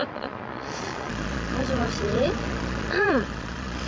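Low, steady hum of a car's engine heard from inside the cabin, coming in about a second in, with a woman's voice over it.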